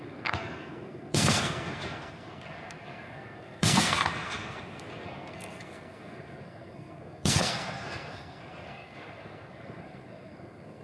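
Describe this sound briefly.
Aerial fireworks shells bursting.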